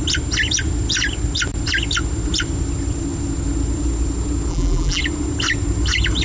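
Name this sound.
falcon chick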